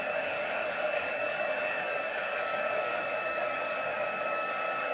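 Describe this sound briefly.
Embossing heat tool running steadily: a whirring hot-air blower with a thin, steady whine over it, melting clear embossing powder on a stamped card.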